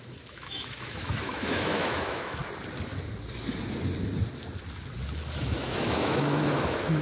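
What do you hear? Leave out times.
Small sea waves washing onto the beach, the surf noise swelling and fading in turn.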